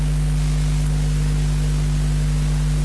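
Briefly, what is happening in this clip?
Steady electrical mains hum with its overtones over a faint hiss, the bare soundtrack of a silent film transfer; a few faint brief crackles come and go.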